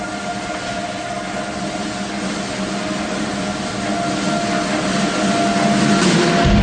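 Eurocopter EC135 twin-turbine helicopter running on the pad, with a steady turbine whine and rotor noise growing gradually louder as it spools up. A louder low sound cuts in suddenly near the end.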